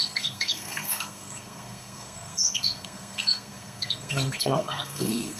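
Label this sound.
munia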